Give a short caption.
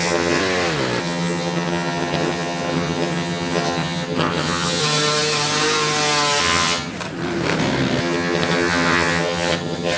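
Off-road motorcycle engines revving as several bikes ride past on a muddy beach track, the engine pitch rising and falling again and again.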